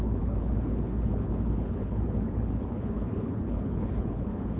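Road and engine noise of a car being driven, heard inside the cabin: a steady low rumble.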